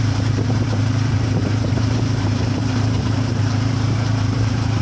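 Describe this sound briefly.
Motorcycle engine of a motorized tricycle running at a steady cruise, a constant low hum, with wind and road noise, heard from the passenger's seat of the sidecar.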